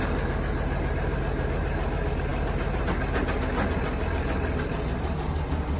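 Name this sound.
loader engine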